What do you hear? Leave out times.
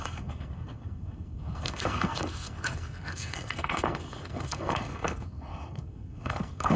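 Pages of a glossy paper booklet being turned and flipped by hand. They rustle in several short spells, with quiet pauses between.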